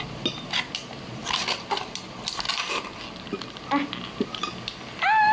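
Thin clear plastic bag crinkling and crackling in irregular little clicks as it is pulled at with the fingers and torn at with the teeth. Near the end a child gives one short high-pitched vocal sound.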